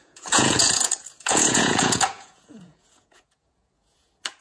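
Husqvarna 50 chainsaw's two-stroke engine being pull-started: two short bursts, each a little under a second, that die away rather than settle into running. One sharp click near the end.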